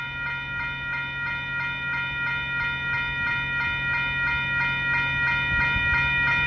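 Railroad grade-crossing warning bells ringing continuously at about four strikes a second, with a low steady hum underneath.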